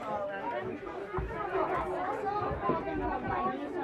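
Several people chatting at once, their voices overlapping, with a low rumble in the middle.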